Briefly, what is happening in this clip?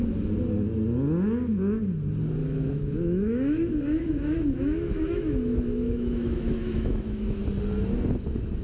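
Honda CB600F Hornet's inline-four engine revving up and easing off through the gears.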